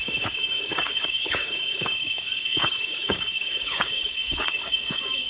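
Footsteps on a dirt trail scattered with dry leaves, a soft crunch about every half second, over a steady high-pitched drone of insects.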